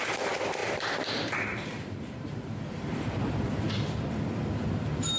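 Audience of students and judges applauding by hand, the clapping dying away about one and a half seconds in, followed by room noise. Near the end a single ringing ping starts and holds.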